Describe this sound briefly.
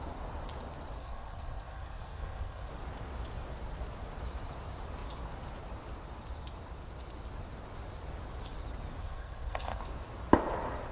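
Light rain: scattered raindrops tap irregularly near the microphone over a faint low rumble, with one louder tap late on.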